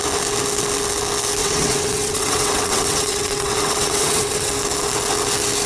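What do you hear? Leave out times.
Shielded metal arc (stick) welding with a 6010 electrode at about 75 amps, running an open root pass: the arc crackles and hisses steadily, with a steady hum underneath.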